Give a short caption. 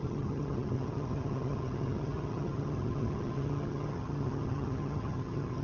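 Cessna 172's piston engine and propeller at full climb power, a steady drone that holds one pitch throughout.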